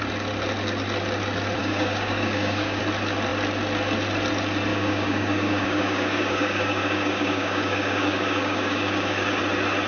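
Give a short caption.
A freshly sharpened chisel pares a piece of wood held in a vise, with quiet scraping cuts and small clicks.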